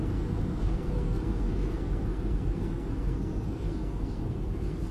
monheim, klappertorstr, fischräucherei - monheim, klappertorstr, fischräucherei, lüftung 02
einschalten und hochfahren der lüftung
direktmikrophonie stereo
soundmap nrw - social ambiences - sound in public spaces - in & outdoor nearfield recordings
klappertorstr, fischräucherei weber